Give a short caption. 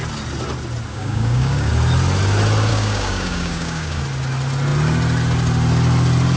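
Jeep engine revving in rising and falling surges.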